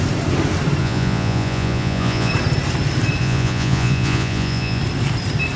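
Outdoor ambience: a steady low rumble, with faint short high-pitched peeps and a few light clicks from about two seconds in.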